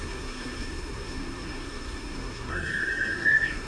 Isle of Mull, UK - wind ... rain ... curlews ... soundscape ...
Wind ... rain ... curlews ... soundscape ... Dervaig lochan ... parabolic on tripod ... bird calls from ... greylag goose ... mallard ... snipe ... greenshank ... redshank ... grey heron ... tawny owl ...